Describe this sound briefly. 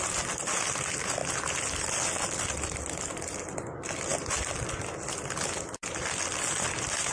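Thin clear plastic polybag crinkling and rustling as hands handle it and open it, a continuous dense crinkle with sharper crackles.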